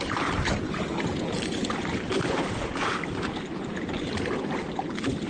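Water slapping and splashing against the hull of a small boat in choppy sea, with a few sharper slaps standing out over a steady wash of wind and water.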